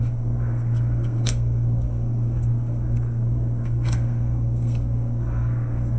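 Football trading cards being thumbed through by hand, sliding against one another, with soft rustles and a few sharp clicks as cards flick off the stack. Under it runs a steady low hum.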